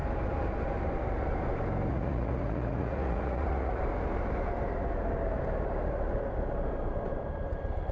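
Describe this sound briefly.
Buell XB12X Ulysses V-twin running under way with heavy wind rush on the microphone.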